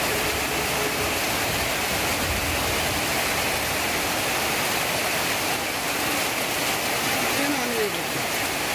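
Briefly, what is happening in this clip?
Heavy rain pouring steadily, falling on tarpaulin awnings and running off the roof eaves in streams.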